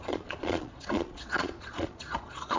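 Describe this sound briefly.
Hard ice cubes being bitten and chewed.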